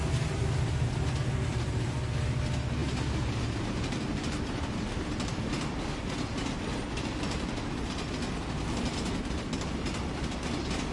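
Train running on the rails: a heavy low rumble that eases off after about three seconds, then a steady rattle of quick repeated knocks from the wheels.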